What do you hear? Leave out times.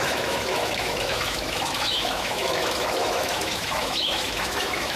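Steady trickling water.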